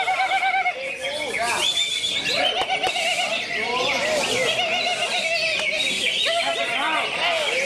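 Green leafbird (cucak hijau) singing in loud, varied warbling and trilled phrases, with several other caged songbirds singing over it at once.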